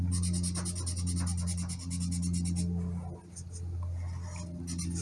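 A marker scribbling quickly back and forth on paper to color in a shape, in rapid, even strokes that pause briefly about three seconds in and then resume. A steady low hum runs underneath.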